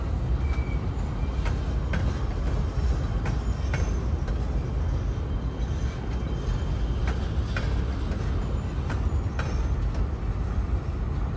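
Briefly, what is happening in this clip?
Freight train of boxcars rolling past.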